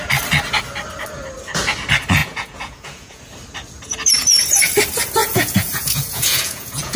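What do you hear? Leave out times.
A dog panting, with scattered light clicks and rustles from the dogs moving about.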